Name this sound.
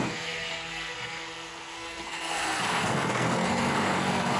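power drill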